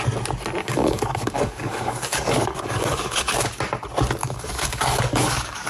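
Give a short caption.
A cardboard box and its packaging being torn open and handled, with irregular tearing, rustling and small clicks. The sound comes in three spells with two short pauses.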